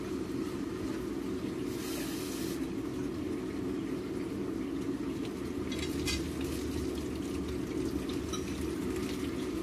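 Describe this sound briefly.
Steady kitchen hum.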